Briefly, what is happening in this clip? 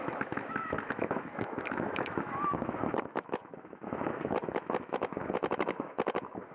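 Paintball markers firing, single pops and rapid strings of shots.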